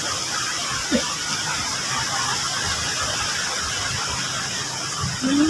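A steady high hiss of background noise, with a short pitched call starting near the end.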